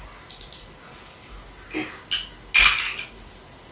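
Metal spoon clicking and scraping against a small ceramic bowl while garlic paste is scooped out: a few light clicks, the loudest about three seconds in.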